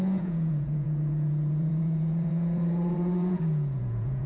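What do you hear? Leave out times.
Car engine heard from inside the cabin, accelerating hard through the gears.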